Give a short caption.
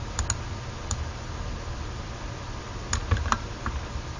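Irregular, scattered clicks of a computer mouse and keyboard, over a low steady hum.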